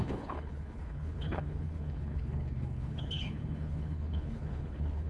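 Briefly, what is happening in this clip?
Steady low rumble of an idling engine.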